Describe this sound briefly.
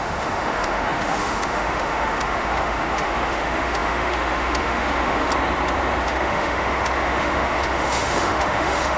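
Steady rush of a shallow river running over stones, with a faint, regular ticking throughout.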